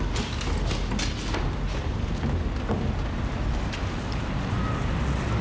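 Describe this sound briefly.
Street traffic: cars and trucks passing in a steady wash of engine and tyre noise.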